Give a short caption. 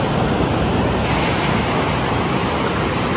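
Whitewater rapids of a rocky mountain river rushing steadily.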